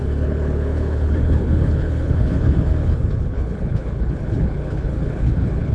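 Motorcycle engine pulling steadily in a low gear up a steep hill road, a continuous low rumble.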